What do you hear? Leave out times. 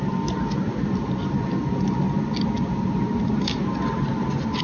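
Steady mechanical hum with a thin whine running through it, the sound of a fan or machine running.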